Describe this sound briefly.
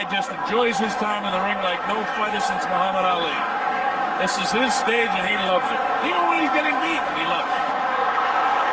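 Boxing broadcast commentary: a man talking steadily over steady background noise.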